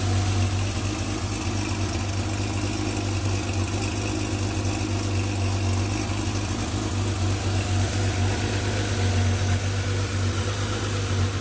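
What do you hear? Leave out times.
Porsche 911's air-cooled 3.6-litre flat-six idling steadily, heard up close at the open engine bay.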